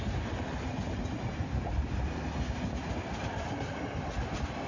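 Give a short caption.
PKP Intercity passenger coaches rolling past close by, a steady rumble with wheels clicking over rail joints.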